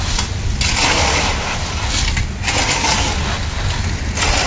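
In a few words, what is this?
concrete mixer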